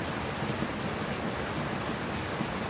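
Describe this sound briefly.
Steady rain falling on garden plants and leaves: an even hiss made of countless fine drops, with no let-up or change in strength.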